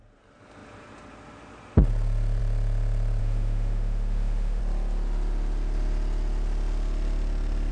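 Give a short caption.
Two 15-inch Rockford Fosgate P3 subwoofers playing a loud, steady deep bass test tone from a car stereo.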